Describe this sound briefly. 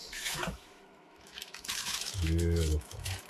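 Bubble wrap and plastic packaging rustling and crinkling as a spindle motor is unwrapped and lifted out of styrofoam packing, with scattered small handling knocks.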